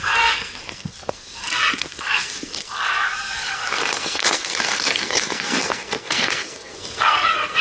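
A blue-and-yellow macaw at a green coconut: short calls near the start, around two and three seconds in and near the end, with a run of sharp clicks and scrapes of its beak on the husk in the middle.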